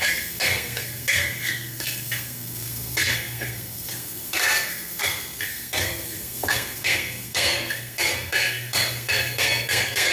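Metal spatula scraping and tapping against a frying pan in quick, irregular strokes as mashed spiced potato is stirred and fried in oil, over a light sizzle and a low steady hum.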